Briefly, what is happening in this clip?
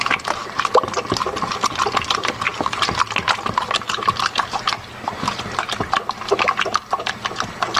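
A silicone spatula stirring wet donut dough in a stainless steel bowl: a continuous run of quick wet squelches and scrapes against the metal.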